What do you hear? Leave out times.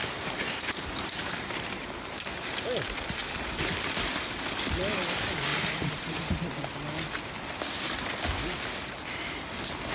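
Leaves, twigs and brush rustling and snapping as someone pushes and steps down through dense undergrowth, with scattered sharp cracks. Faint voices can be heard in the background.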